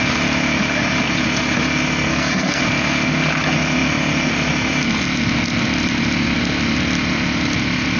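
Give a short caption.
Portable generator running with a steady hum.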